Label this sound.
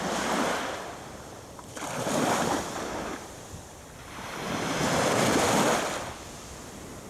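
ocean waves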